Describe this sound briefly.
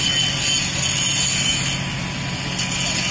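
A docked ferry's diesel engines running steadily: an unbroken low drone from the exhaust funnel, with a fainter hiss over it.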